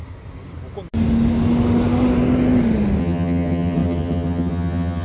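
Road traffic: a quieter street hum, then after a sudden cut about half a second in, a louder steady vehicle engine hum with one held tone that dips slightly in pitch partway through.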